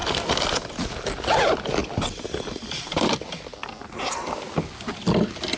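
Close handling noise from fishing gear and clothing in a kayak cockpit: rustling and small clicks, with louder knocks about one, three and five seconds in.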